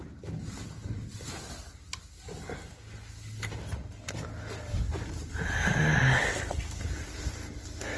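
Footsteps and clothing and bag rustle of people walking out of a rock cave, with scattered short knocks and scuffs. About six seconds in there is a louder breathy, rasping sound lasting around a second.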